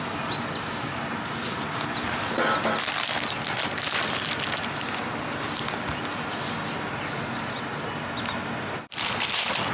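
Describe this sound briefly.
Plastic packaging crinkling and rustling as items are unwrapped and handled.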